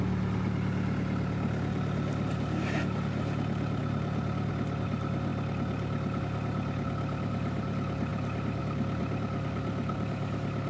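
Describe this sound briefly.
Sherp all-terrain vehicle's diesel engine idling at a steady, even speed.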